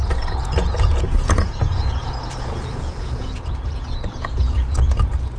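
Eurasian siskins at a wooden bird table: scattered clicks and taps of pecking and landing, with faint high twittering calls, over a steady low rumble.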